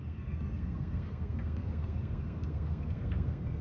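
Steady low rumble of outdoor background noise by open water, with no distinct event standing out.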